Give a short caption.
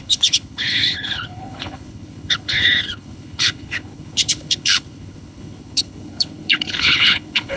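Long-tailed shrike (cendet) singing in clusters of short, sharp, high calls with a few harsher, lower phrases, broken by brief pauses.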